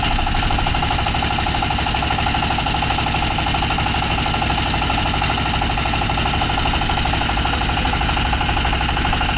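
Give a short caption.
A wooden river boat's engine running steadily under way, loud and close, with wind and water rushing past.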